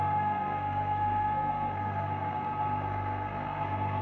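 Ghazi 65 HP tractor's diesel engine running steadily under load, powering a wheat thresher. A steady high-pitched whine rides over the engine's drone.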